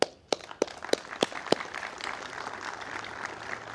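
Applause: a run of sharp single handclaps, about three a second, with a crowd's scattered clapping building beneath them and carrying on after the single claps stop.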